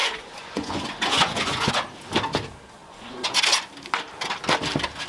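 A string of irregular thumps and knocks, several of them close together, over low background noise.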